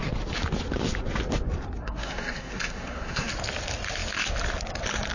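Footsteps crunching on loose stones and gravel on a downhill walk over a stony slope, in an uneven run of small crunches and clicks.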